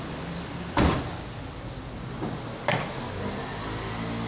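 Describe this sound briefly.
White cat meowing at a closed door, waiting to be let in.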